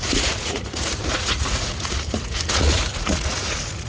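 Hands rummaging through and handling plastic LEGO pieces: irregular rustling with scattered light clicks.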